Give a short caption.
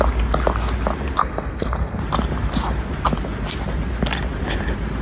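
Husky puppy eating from a bowl.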